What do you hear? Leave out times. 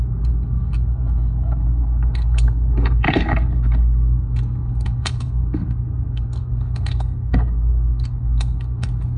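9mm cartridges being pushed one by one into a 15-round pistol magazine.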